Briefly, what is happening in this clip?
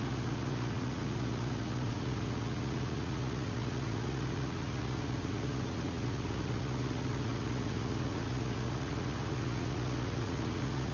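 UL Power UL520iS six-cylinder, air-cooled aircraft engine running steadily at high power, about 2,400 rpm, during a static ground run-up, heard from inside the cockpit.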